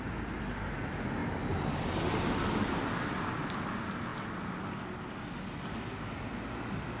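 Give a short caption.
Traffic noise.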